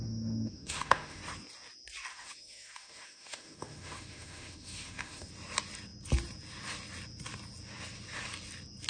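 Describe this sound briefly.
Oreo cookies being crushed by hand in a glass bowl: an irregular run of dry crunching and crackling.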